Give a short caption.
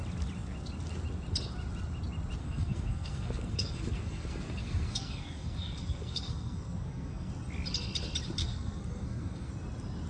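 Birds calling and chirping in short separate calls over a steady low rumble of wind on the microphone.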